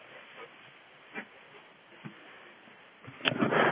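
Steady low hiss of a quiet room, with two faint taps, then a short louder burst of sound near the end.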